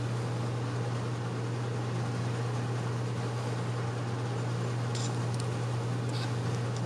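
Steady low hum with a hiss over it, at an even level, with a few faint ticks late on.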